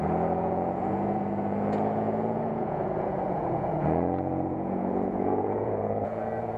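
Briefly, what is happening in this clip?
Heavy off-road truck's engine working hard under load.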